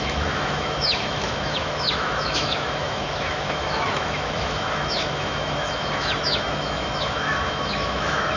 Poznan, Jana III Sobieskiego housing estate - refrigerating unit and birds
recorded at the back of a small butcher's shop. a small refrigerating unit churning buzzing and a tree bustling with sparrows to the left.
Poznan, Poland